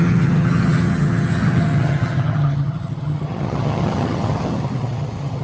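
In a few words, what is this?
floatplane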